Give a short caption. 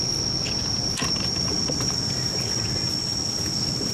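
A steady, high-pitched insect drone, one unbroken tone, with a few sharp clicks or taps scattered through it.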